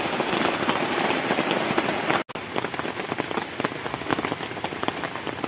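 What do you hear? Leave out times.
Heavy rain falling steadily, a dense even patter of rain on the ground.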